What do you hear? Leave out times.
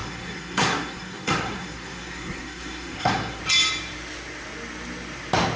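Heavy meat cleaver chopping meat into pieces on a wooden tree-trunk chopping block.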